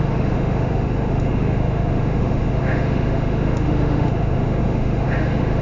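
Single-cylinder engine of a TVS Apache RTR 200 4V motorcycle running at a steady speed while riding, a low even engine note that holds unchanged.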